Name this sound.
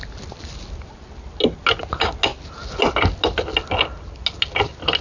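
ratchet wrench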